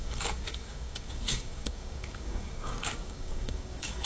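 About five separate clicks of computer keys, spaced out, as copied text is pasted in again and again, over a steady low hum.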